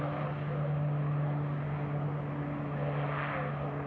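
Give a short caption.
Piaggio P.180 Avanti's twin pusher turboprops giving their unusual steady propeller drone, the pitch drifting slightly lower as the aircraft lands and rolls out down the runway, fading steadily away.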